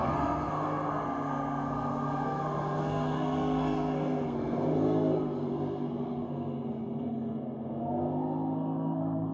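A racing drag boat's engine launching off the line at full throttle and running down the course. The engine note jumps up sharply at the start, holds high and steady with two short dips in pitch, and fades slightly near the end as the boat pulls away.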